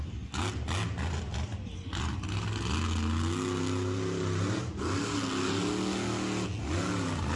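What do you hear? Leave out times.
Monster truck engine revving hard.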